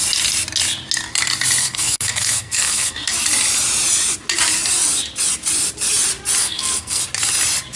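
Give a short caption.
Aerosol spray paint can hissing in quick repeated bursts as paint is sprayed.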